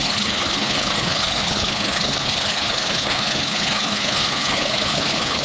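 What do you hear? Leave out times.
Twin-turbine BK-117 helicopter running on the ground with its main rotor turning. It makes a steady high turbine whine over a low hum, with no change in pitch or level.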